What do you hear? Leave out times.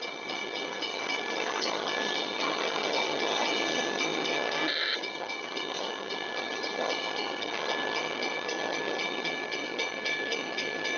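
Freight cars of a Conrail train rolling past a road crossing, a steady rumble.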